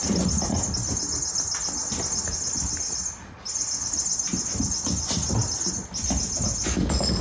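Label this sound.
chirping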